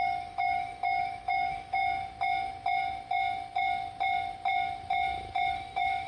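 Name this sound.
level crossing bell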